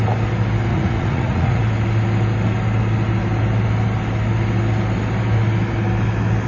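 Cat AP655D asphalt paver's diesel engine running steadily with a constant low hum as the paver crawls forward laying asphalt.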